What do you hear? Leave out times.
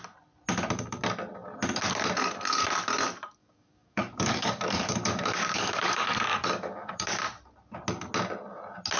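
Marbles clattering into a wooden tray, clicking against the wood and each other in fast runs of clicks that pause briefly several times.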